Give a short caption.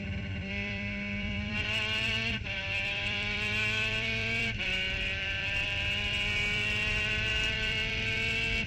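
Formula Mazda race car's Mazda rotary engine at full throttle, heard from the cockpit, rising in pitch as it accelerates down the straight, with quick upshifts that drop the pitch back several times.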